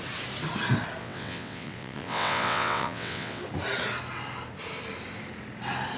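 A person breathing heavily in separate, irregular breaths a second or two apart.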